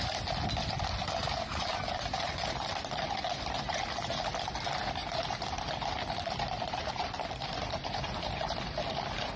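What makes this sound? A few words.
horse hooves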